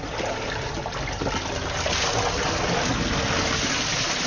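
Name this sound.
hose water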